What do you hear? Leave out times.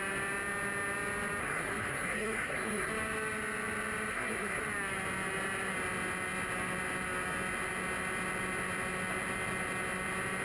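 A radio-controlled model airplane's motor and propeller, heard from a camera on the plane, give a steady buzzing whine over wind rush.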